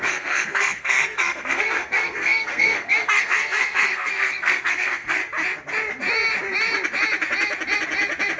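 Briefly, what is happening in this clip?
Fast, continuous mallard quacking and chatter, many quacks overlapping.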